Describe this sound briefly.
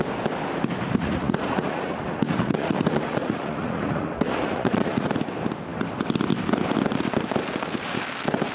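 Professional fireworks display firing a rapid, continuous barrage of launches, bursts and crackle.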